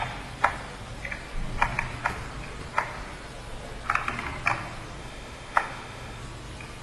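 Scattered light clicks and taps from working at a computer, about a dozen irregular ticks, some in quick pairs, over a faint steady low hum.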